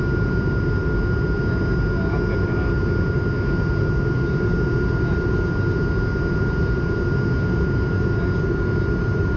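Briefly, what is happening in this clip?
Steady in-cabin noise of an Airbus A220 in descent, its Pratt & Whitney PW1500G geared turbofans running with a deep rush of air. A thin, steady high tone sits over the rumble.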